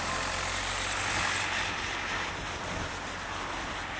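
Hino tour coach driving past close by: a low engine rumble with tyre and road noise that swells to a peak about one and a half seconds in and then eases off.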